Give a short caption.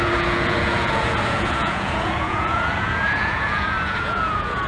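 An emergency vehicle siren wailing, its pitch slowly rising and falling, over a steady low rumble.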